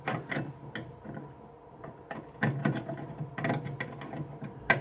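Light, irregular metal clicks and scrapes of a screw being handled and started by hand into the chrome trip-lever overflow plate of a bathtub drain, over a low steady hum. The sharpest click comes near the end.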